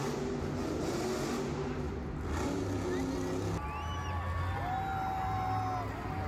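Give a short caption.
Monster truck's supercharged V8 engine revving up and down over and over as the truck drives on the arena's dirt floor.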